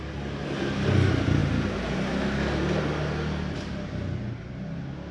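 A motor vehicle's engine passing by, growing louder to a peak about one and a half seconds in, then slowly fading.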